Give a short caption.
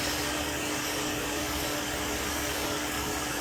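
Metal lathe running steadily while abrasive paper is pressed against a spinning steel tie-rod ball stud to polish it: a steady hum under a constant rubbing hiss.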